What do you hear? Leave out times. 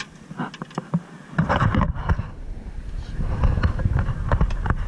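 Knocks, clicks and scraping rumble of handling noise on a boat-mounted action camera as a fish is played and netted, in uneven bursts with two quieter lulls.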